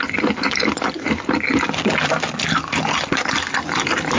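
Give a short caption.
Close-miked eating sounds: chewing and slurping fried noodles, a dense run of wet, clicky mouth sounds, with a few louder bursts.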